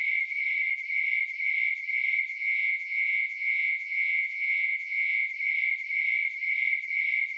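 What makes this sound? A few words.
cricket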